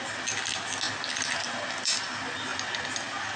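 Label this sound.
blowtorch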